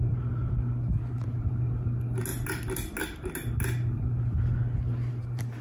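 52-inch ceiling fan running at medium speed: a steady low motor buzz with air rushing past. About midway there is a quick run of sharp metallic clicks.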